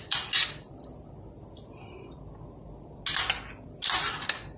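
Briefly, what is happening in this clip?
A metal spoon clinking and scraping against a bowl and a round metal baking tray as tomato sauce is spooned over the dish. Irregular clinks come singly or in quick clusters, with short quiet gaps between.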